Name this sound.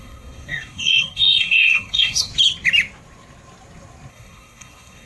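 magpie-robin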